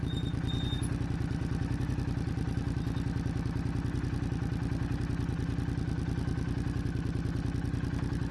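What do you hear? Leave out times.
Royal Enfield Interceptor 650's parallel-twin engine through an Officine Zard full exhaust, running steadily at an even pitch with no revving while the bike is ridden.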